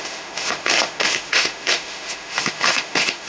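A deck of oracle cards being shuffled by hand: a run of quick, irregular card snaps and clicks, with a short pause about halfway.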